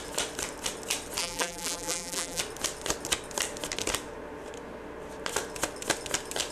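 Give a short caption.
A deck of tarot cards being shuffled by hand.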